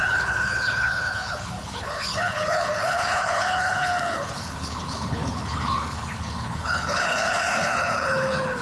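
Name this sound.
rooster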